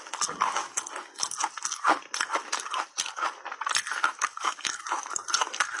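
Chewing and crunching on a slab of reshaped ice coated in matcha powder, big bites cracking apart in the mouth, with many sharp cracks and crunches a second.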